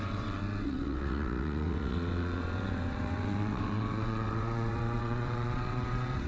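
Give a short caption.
Honda CBR250RR parallel-twin engine heard from the rider's seat while riding.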